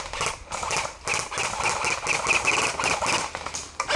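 Airsoft rifle firing on full auto in several rapid bursts: a fast rattle of sharp clicking shots with short pauses between bursts, the loudest burst near the end.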